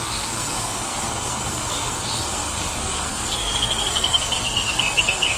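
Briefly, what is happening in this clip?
Outdoor nature ambience: bird calls over a steady hiss.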